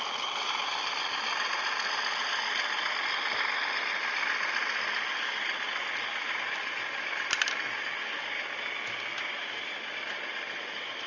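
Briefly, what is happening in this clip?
Model train running: a BR Blue Class 37 diesel locomotive model's electric motor whirring steadily as it and its hopper wagons roll along the track.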